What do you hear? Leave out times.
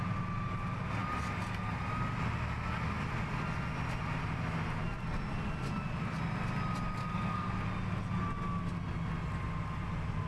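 Bus engine running steadily at low speed in slow town traffic, heard from inside the bus cabin as a deep drone.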